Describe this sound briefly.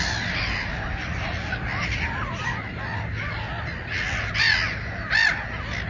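A black-headed gull colony calling.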